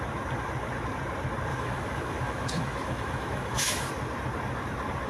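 Truck engine running steadily to power a truck-mounted crane lifting a crated load. A short faint hiss comes a little before two and a half seconds in, and a louder sharp hiss about three and a half seconds in.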